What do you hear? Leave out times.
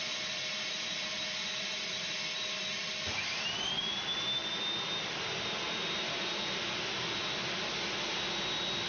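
Shop vacuum switched on and running steadily.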